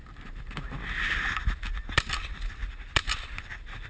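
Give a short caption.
Ducks quacking and geese honking.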